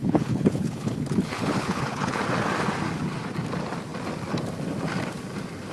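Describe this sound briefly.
Wind rushing over a phone microphone carried by a moving skier, with the hiss and scrape of skis on packed snow swelling now and then.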